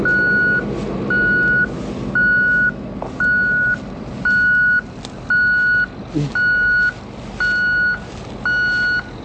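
Dump truck's reversing alarm beeping about once a second, each beep about half a second long at one steady pitch, as the truck backs toward the bogged bulldozer. A diesel engine runs low underneath.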